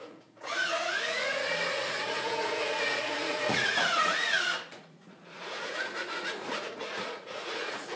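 Electric motor of a battery-powered ride-on toy motorcycle whirring in two runs, a longer loud one and then, after a short pause, a weaker one.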